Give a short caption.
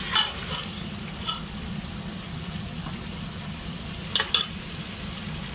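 Mutton tripe curry bubbling in an open aluminium pressure cooker, with a steady sizzling hiss over a low hum, while a steel ladle stirs and clinks against the pot a few times.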